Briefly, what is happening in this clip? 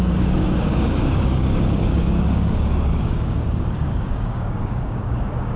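A tractor-trailer truck's engine running on the road close by.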